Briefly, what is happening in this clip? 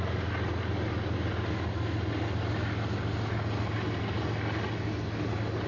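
Loaded covered hopper cars of a freight train rolling past, a steady noise of steel wheels on the rails.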